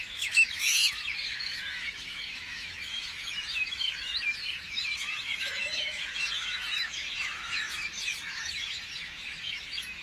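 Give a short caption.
Many birds chirping and twittering at once, a dense, unbroken chorus of short high chirps.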